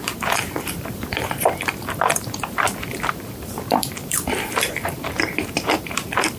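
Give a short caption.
Close-miked biting and chewing of a cronut, a layered croissant-dough doughnut with a cream topping. Many small sharp crackles from the flaky pastry layers are mixed with softer chewing.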